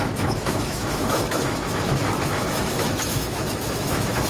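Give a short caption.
Heard from aboard a 15-inch gauge miniature train: the steady running noise of the passenger cars rolling on the rails, with light irregular clicks from the wheels.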